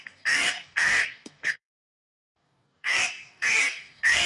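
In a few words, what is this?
duck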